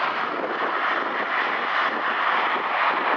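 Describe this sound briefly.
Boeing 737-700's CFM56 turbofan engines during touchdown and rollout.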